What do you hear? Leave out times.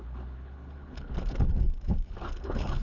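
Suzuki Grand Vitara crawling slowly over a rocky creek bed, heard from inside the cabin. A low engine rumble runs underneath, with knocks and rattles as the wheels climb over the rocks.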